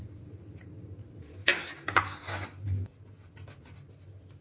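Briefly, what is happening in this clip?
A plastic scraper spreading and smoothing soft coconut burfi mixture in a steel tray: faint scraping and rubbing.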